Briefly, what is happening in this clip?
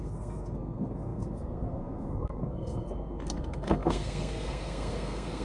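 Diesel lorry engine and road noise heard from inside the cab while driving: a steady low drone.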